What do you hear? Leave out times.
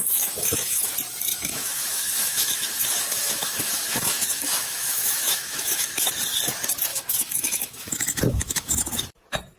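Molten metal pouring into a sand mold, hissing and crackling as it fills the cavities.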